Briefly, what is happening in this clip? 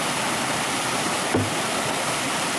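Steady rush of a waterfall.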